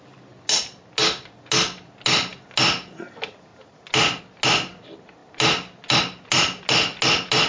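Mallet blows on a piece of aluminum laid over a bearing race cup, driving the race home in a Volvo Penta AQ outdrive housing. The sharp strikes come about two a second, stop briefly about three seconds in, then resume and quicken toward the end.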